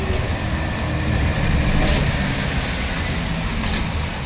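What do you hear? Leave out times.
Steady outdoor background noise: a low rumble with a hiss over it, with distant road traffic.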